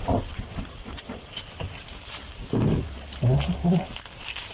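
Warm olive oil sizzling gently in a non-stick frying pan as whole prawns are laid into it by hand, with small clicks and taps as the shells go down. A short low voice murmur comes about three seconds in.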